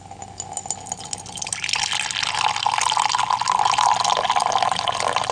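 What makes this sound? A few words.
pouring liquid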